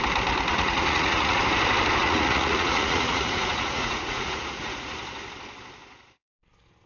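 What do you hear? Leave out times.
Single-cylinder diesel engine on a wheeled farm machine being hand-cranked.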